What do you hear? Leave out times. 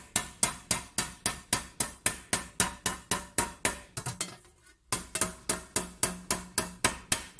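Small hammer striking a copper tray over a wooden stake, raising the metal.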